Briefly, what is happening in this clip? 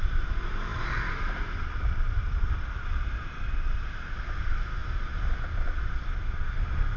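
Wind rumbling across the microphone of a camera riding on a moving motor scooter, with the scooter's engine running underneath.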